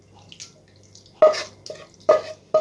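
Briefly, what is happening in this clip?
A pot of water at a rolling boil hissing on the hob, with the clink of its glass lid being lifted.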